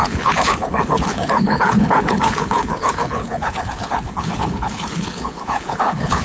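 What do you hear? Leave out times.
Greater Swiss Mountain Dog panting steadily and rapidly while walking.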